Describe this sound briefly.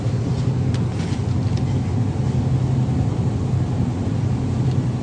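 Steady low hum inside a small grocery store.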